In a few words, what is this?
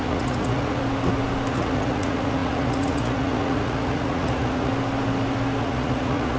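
computer mouse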